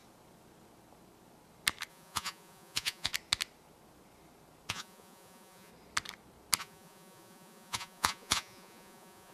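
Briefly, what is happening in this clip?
Calculator buttons being pressed one at a time at an uneven pace, each a short sharp click, often in close pairs.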